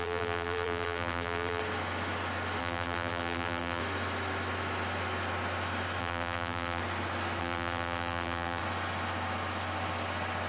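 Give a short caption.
Steady idling hum of the diesel generator set under a 12-series passenger coach, which keeps running while the train stands and begins to pull away.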